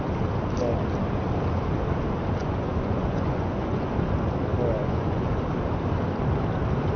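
Steady rush of a river running over rocks. Two short faint calls rise above it, about a second in and again past the middle.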